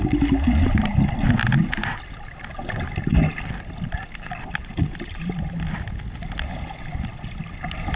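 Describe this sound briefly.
Muffled underwater sound heard through a submerged camera housing: low, uneven water movement and gurgling, with scattered sharp clicks and knocks.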